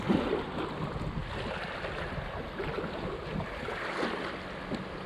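River current rushing and splashing around a kayak being paddled through fast water, with paddle strokes in the water and wind rumbling on the microphone.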